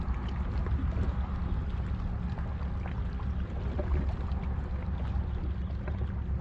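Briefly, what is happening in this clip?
Steady rush of sea water with a low wind rumble on the microphone and faint scattered clicks.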